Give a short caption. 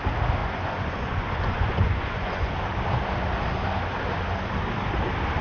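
Water rushing and spraying along the hull of an RS K6 sailboat moving fast, with steady wind rumble on the microphone.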